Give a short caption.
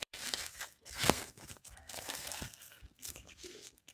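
Woven plastic rice sack rustling and crinkling as its top edge is folded and stitched shut with a sack needle and twine, in irregular crackly scrapes.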